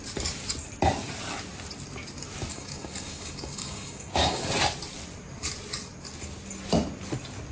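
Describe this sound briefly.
Metal spatula scraping and stirring a crumbly peanut, jaggery and ghee ladoo mixture in a large metal kadhai, with a few sharp knocks of the utensil against the pan.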